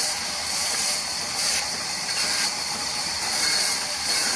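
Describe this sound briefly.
Large sawmill band saw running and ripping wooden planks: a steady, loud mechanical noise with a high hiss from the blade.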